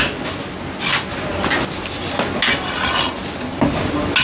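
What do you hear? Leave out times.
Heavy steel cleaver chopping roast poultry on a thick round wooden chopping block.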